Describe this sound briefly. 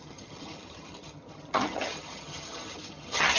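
A cardboard subscription box and its packaging being opened by hand.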